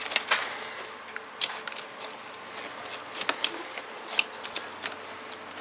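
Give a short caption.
Scattered small clicks and light rustling of a car's wiring loom and plastic relay clips being handled and pushed into place, about a dozen sharp ticks spread irregularly over a faint steady hum.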